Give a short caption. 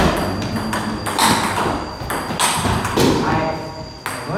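Table tennis rally.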